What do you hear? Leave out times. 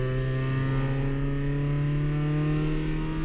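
Car engine accelerating hard through the gears.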